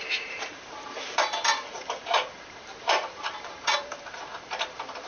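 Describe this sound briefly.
Screwdriver driving screws into the metal plate of a Shopsmith scroll saw.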